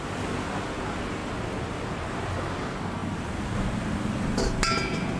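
Steady background hiss with a short ringing metallic clink and clatter about four and a half seconds in, like metal striking metal.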